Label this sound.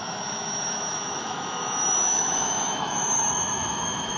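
jet turbine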